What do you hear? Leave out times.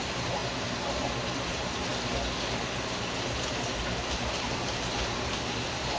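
Steady, even hiss of aquarium water and air bubbling from filters and airstones, with a low steady hum underneath.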